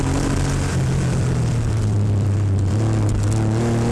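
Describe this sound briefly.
Classic Porsche 911 rally car's air-cooled flat-six heard from inside the cockpit, the engine note climbing and falling again and again as the car accelerates and lifts off through the stage.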